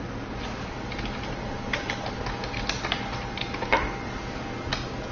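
Scattered light clicks of a computer keyboard and mouse, irregular and bunched together over a few seconds, with the sharpest click about three and a half seconds in.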